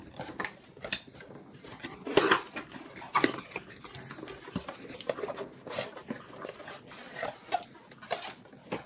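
Cardboard CPU retail box being opened by hand: flaps and the inner box sliding and rubbing against the outer sleeve, with scattered taps and clicks, the sharpest about two and three seconds in.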